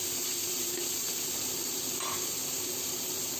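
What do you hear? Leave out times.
Chicken and julienned vegetables sizzling in a nonstick wok while being stirred with a steel spoon: a steady frying hiss, with scattered clicks and scrapes of the spoon against the pan and a steady low hum underneath.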